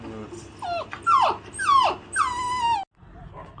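Puppy whining: about four high, falling whines in quick succession, the last one longer, cut off suddenly about three seconds in.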